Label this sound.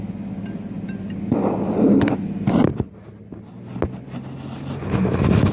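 handling noise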